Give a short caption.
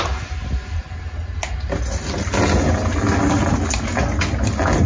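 Water being poured.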